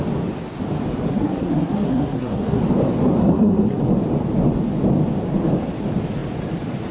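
Rolling thunder from a thunderstorm, a low rumble that builds to its loudest about halfway through and then fades away, with steady rain hissing underneath.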